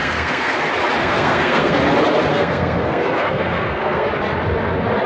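A formation of military display aircraft flying low overhead: a loud, continuous rushing engine roar that drops in pitch as the formation passes.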